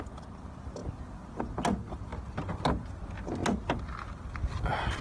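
Hood release lever under a car's dashboard being pulled again and again: three loud sharp plastic clicks about a second apart among fainter knocks, with the hood failing to release.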